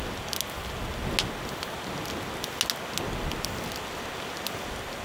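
Open wood fire crackling under a kazan: a steady rush of noise with scattered small ticks, a sharp pop about a second in and a close pair of pops about two and a half seconds in.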